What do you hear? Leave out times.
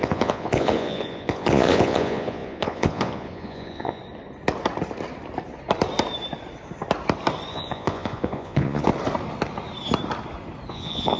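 Many fireworks going off across the neighbourhood: a near-continuous barrage of bangs and crackling.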